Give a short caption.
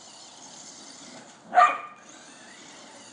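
Electric radio-controlled car (Duratrax Evader) running across grass, its motor giving a steady high whine that stops briefly a few times. A dog barks sharply a few times over it.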